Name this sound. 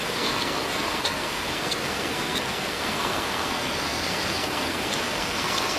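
bird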